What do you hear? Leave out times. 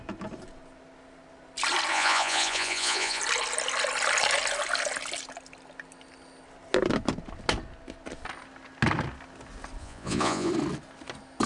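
Water pouring into an insulated water jug packed with ice.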